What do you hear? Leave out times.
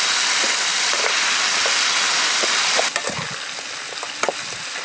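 Snake meat and vegetables sizzling as they stir-fry in a steel wok, with a metal spatula clinking and scraping against the pan.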